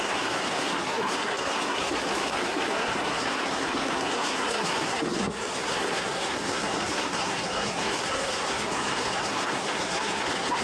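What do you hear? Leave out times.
Steam-hauled passenger train running past.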